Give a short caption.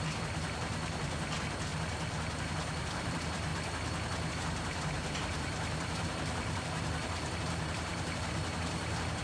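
Large antique tractor engine running steadily at idle.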